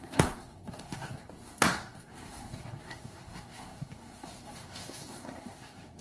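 Cardboard box being cut and opened by hand: two sharp rips or knocks, one just under half a second in and a louder one about one and a half seconds in, then quieter scraping and rustling of cardboard.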